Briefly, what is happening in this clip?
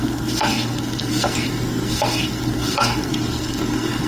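Knife slicing a cucumber on a wooden cutting board.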